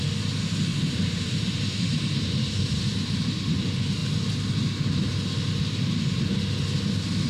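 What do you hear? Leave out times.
New Holland T7.210 tractor's six-cylinder diesel engine working steadily under load, pulling a Massey Ferguson 186 square baler that runs along behind it.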